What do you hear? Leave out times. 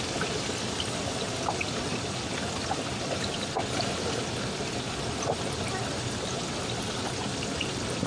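A whole turkey frying in a pot of hot oil.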